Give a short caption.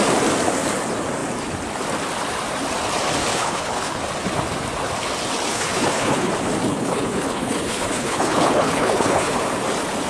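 Sea waves washing in and breaking against a rocky shore.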